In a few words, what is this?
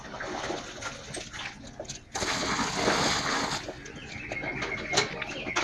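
pouring water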